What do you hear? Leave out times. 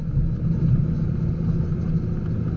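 A car driving along.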